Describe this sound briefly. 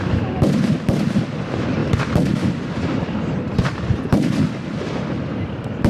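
Aerial fireworks shells bursting in an irregular run of about twenty sharp bangs, each trailing off in a low rumbling echo.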